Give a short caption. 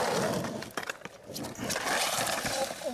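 Skateboard wheels rolling loudly over rough, wet concrete, with sharp clacks and clattering of the board as the rider falls.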